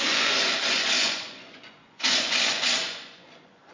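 Starter cranking an old Ford truck's engine in two bursts of about a second each, the engine not catching: the truck is broken down.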